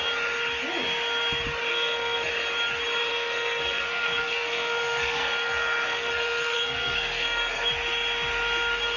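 Revlon One-Step hot-air brush hair dryer running on its high setting: a steady rush of air with an unchanging motor whine, loud.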